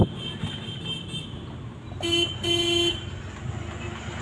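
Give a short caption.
Engine and road noise of a moving road vehicle heard from on board.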